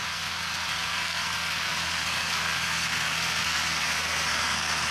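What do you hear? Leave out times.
A tractor engine working under load as it pulls a tillage implement across stubble, its steady drone growing louder as it draws nearer.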